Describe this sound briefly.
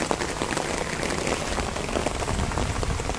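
Steady patter and hiss of rain falling on wet garden ground and plants, with many small drop ticks and a low rumble underneath.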